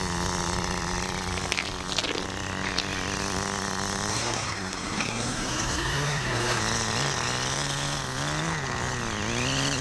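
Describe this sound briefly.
Small glow-fuel (nitro) engine of a 1/10-scale RC touring car running during break-in, with its fuel needle just turned in slightly after stalling from too rich a mixture.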